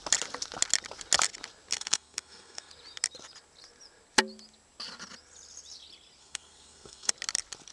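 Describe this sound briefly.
Footsteps on frosty grass and a gravel path, an irregular run of short crackling clicks that comes and goes.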